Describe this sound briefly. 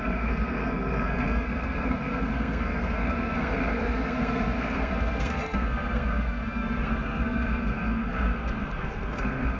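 Steady wind noise on a handlebar-mounted action camera's microphone, heaviest in the low end, mixed with the hum of road-bike tyres rolling on asphalt at speed.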